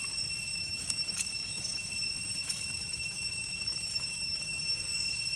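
Insects singing, a steady high drone held without a break, over a low rumble, with a few faint ticks.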